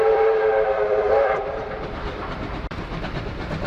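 Whistle of the Victorian Railways R class steam locomotive R761 sounding a long blast that cuts off about one and a half seconds in, followed by the rumble and clatter of the approaching train.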